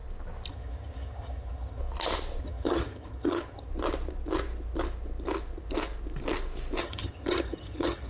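Close-miked mouth sounds of a person biting and chewing food. One loud bite comes about two seconds in, followed by steady chewing about twice a second.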